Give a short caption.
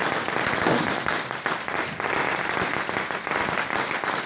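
A long string of firecrackers going off in a loud, rapid, unbroken crackle of sharp bangs.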